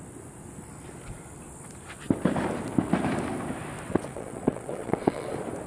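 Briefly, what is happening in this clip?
Fireworks and firecrackers going off.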